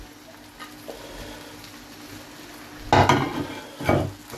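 Chopped onion being pushed off a plate into a frying pan of cabbage, with two sharp clatters of the plate against the pan about three and four seconds in, over a faint frying hiss from the hot buttered pan.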